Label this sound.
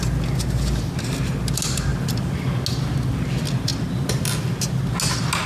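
screwdriver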